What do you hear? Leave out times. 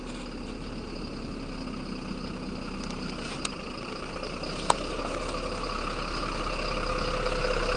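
Mercedes-Benz Zetros 6x6 truck's diesel engine running as it drives through mud, growing louder as the truck comes close.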